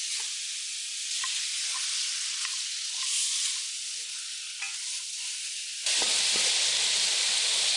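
Pork spare ribs frying in a little oil in a hot pan: a steady sizzle with scattered small pops as the seasoning caramelizes onto the meat. About six seconds in the sizzle gets suddenly louder.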